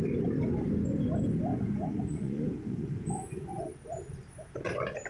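Low street-traffic rumble from passing vehicles, fading away over a few seconds, with one sharp click about five seconds in.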